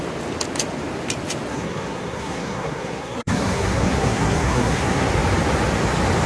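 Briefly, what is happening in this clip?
Mountain creek water rushing over rocks: a steady hiss of flowing water.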